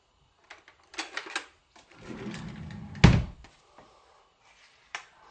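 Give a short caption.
Kitchen utensils and dishes handled while spooning fillings onto a taco.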